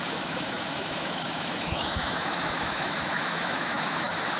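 Small stream rushing out of a stone culvert and splashing over a jam of branches: a steady water rush that cuts off suddenly near the end.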